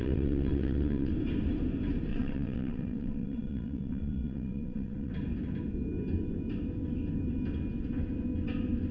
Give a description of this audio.
contact microphones on a fence